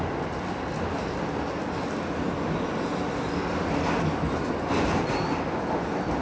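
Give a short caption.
An R160 subway car running on the track, heard from inside the car: a steady rumble and rattle of the wheels on the rails.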